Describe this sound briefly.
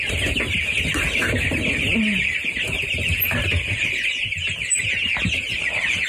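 A brooder full of young chicks, Isa Brown pullets among broiler chicks, peeping all at once: a very noisy, steady chatter of many short, high, overlapping chirps.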